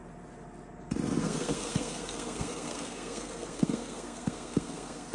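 Wood stove fire crackling, with a hiss and sharp pops, starting suddenly about half a second in.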